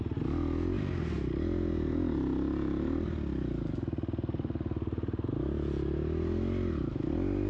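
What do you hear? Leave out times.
Gas Gas EX250F four-stroke single-cylinder dirt bike engine, heard from on board, revving up and down over and over as the rider works the throttle and gears through the course.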